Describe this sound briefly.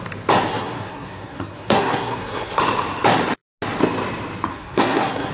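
Tennis rally: a ball struck back and forth by rackets.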